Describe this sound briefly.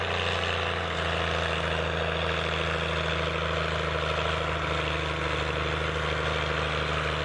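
Fordson Super Major's four-cylinder diesel engine running steadily while pulling a mounted plough through the soil.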